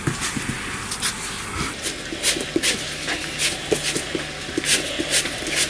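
Hands rolling a thin buttered sheet of dough into a tight roll on an oilcloth tablecloth: faint, irregular small clicks and rubbing. A faint low hum joins a little over one and a half seconds in.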